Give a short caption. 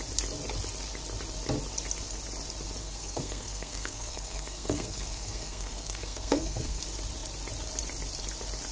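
Squares of sweet dough deep-frying in hot oil in a pan: a steady sizzling hiss with scattered crackles and a few sharper pops.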